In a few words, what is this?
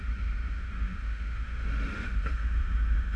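motorcycle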